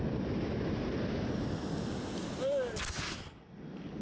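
Waves breaking on the beach and wind buffeting the microphone, with a brief voice call about two and a half seconds in and a single sharp knock just after three seconds.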